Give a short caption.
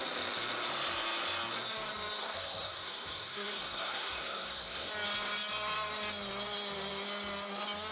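Angle grinder cutting through a steel plate.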